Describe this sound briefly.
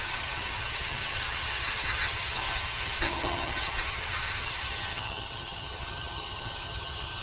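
Air-powered vacuum brake bleeder hissing steadily, with a faint whistle, as it sucks the old brake fluid out of a Harley Sportster's front brake master-cylinder reservoir.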